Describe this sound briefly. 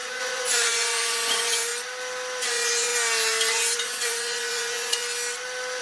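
Combination jointer and thickness planer running with a steady machine whine. Its pitch sags briefly several times as boards feed through and the cutterhead takes load, over the hissing rush of the blades shaving wood.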